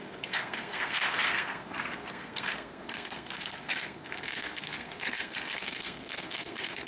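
Irregular soft rustling and crinkling with many scattered light clicks, busier in the second half.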